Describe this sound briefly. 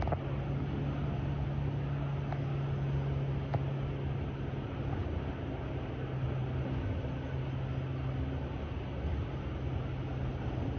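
Car cabin noise while driving: a steady low engine and road rumble with tyre and wind hiss.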